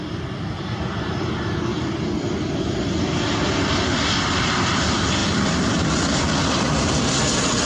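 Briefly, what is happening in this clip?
Turbofan engines of an Oman Air Boeing 737 landing: a loud, steady jet roar with a whine that shifts in pitch as it passes close and rolls down the runway.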